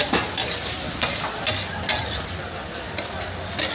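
Metal spatula scraping and clinking against a large flat tawa griddle as pieces of liver are stirred and turned while frying, with a sizzle of frying underneath. The clinks come irregularly, every half second or so.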